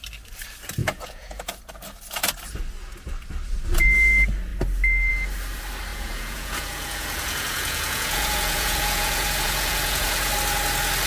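Clicks and rattles, then the Honda Civic's 1.8-litre four-cylinder engine is cranked and starts about four seconds in, with two short high beeps. It then settles into a steady idle.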